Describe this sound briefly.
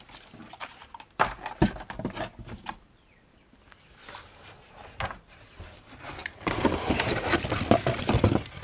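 Irregular handling noises: rustling, scraping and knocks as the electric chainsaw sharpener is taken from its box and moved about on the bench.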